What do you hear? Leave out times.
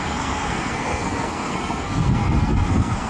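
Road traffic on a wide city street: a steady wash of passing cars and tyre noise.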